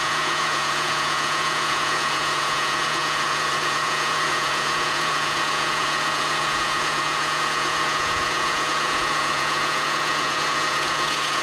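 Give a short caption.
Steady mechanical hum and whine of a running RC scale screening plant and its conveyors, with the RC excavator working.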